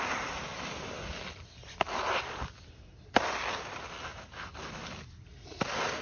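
Rubber squeegee pushing wet brush-in paving mortar across paving slabs in about four long scraping strokes, with a few sharp knocks between strokes as the blade is set back down on the slabs.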